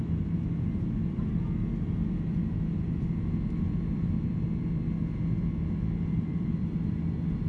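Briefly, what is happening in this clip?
Boeing 767-300ER jet engines running at takeoff power, heard from inside the cabin: a loud steady rumble with a low hum and a faint whine, over wheel rumble from the runway.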